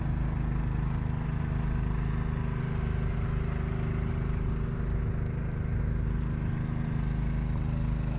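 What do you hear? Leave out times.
Steady engine drone from a slow-moving pickup truck towing a water-tank sprayer trailer that wets down recycled asphalt millings, with a constant hiss over it.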